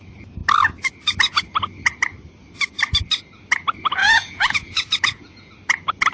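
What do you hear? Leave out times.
Watercock lure call.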